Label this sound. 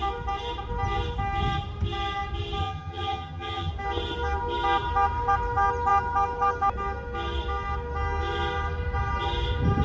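car horn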